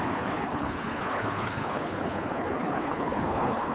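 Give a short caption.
Road traffic: cars passing on a multi-lane street, a continuous rush of tyres and engines.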